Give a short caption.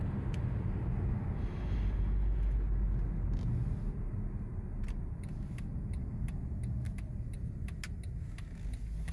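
Car cabin noise while driving: a steady low rumble of engine and tyres on the road.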